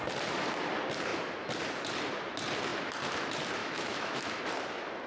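Blank gunfire from a staged gunfight: a rapid, irregular string of sharp shots, two or three a second, over steady crowd and street noise.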